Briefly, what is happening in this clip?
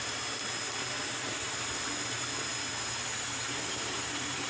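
Steady rush of flowing water, with faint high insect tones above it.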